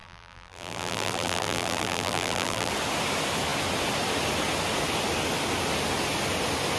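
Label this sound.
river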